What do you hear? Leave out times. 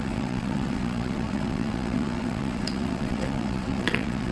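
Steady low hum with a hiss from the stove as a pot of salted water heats and steams toward the boil.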